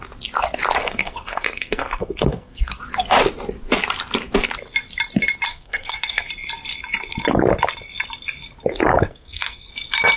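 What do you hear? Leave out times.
Close-miked chewing, biting and wet mouth sounds of someone eating ice cream cake.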